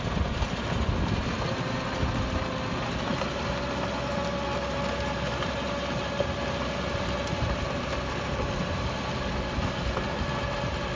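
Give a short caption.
Farm tractor engine running steadily as it pulls a four-row drip-tape injector toolbar through the soil, with a few short sharp knocks.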